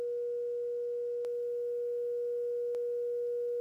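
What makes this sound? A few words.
thermoacoustic engine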